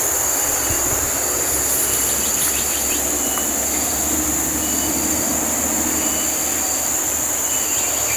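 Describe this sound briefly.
Insects buzzing in a steady high-pitched drone.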